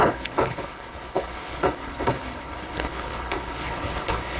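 A handful of light, scattered metallic clicks and knocks as a steel rivet-setting tool and a clutch hub are shifted about in a bench vise. This happens while new lining is riveted onto a 1948 Harley-Davidson Panhead clutch hub, between hammer blows on the rivets.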